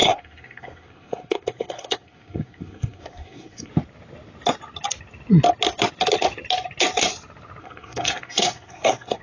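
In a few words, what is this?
shotgun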